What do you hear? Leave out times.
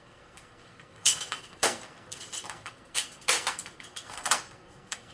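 Scattered clicks, knocks and rustling as electrical cords are pulled through the holes of a billiard light's metal crown, with the crown knocking lightly as it is handled and set onto the fixture.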